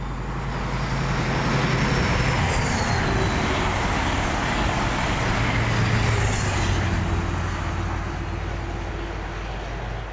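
An InterCity 125 High Speed Train, with Class 43 diesel power cars at each end, passing at speed. The rumble of engines and wheels on rail swells to a peak and fades away, and the engine note drops in pitch as the train goes by.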